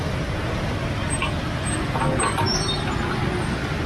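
Street traffic noise: a steady low rumble of passing motorbikes and cars, with a few light clicks a little past halfway.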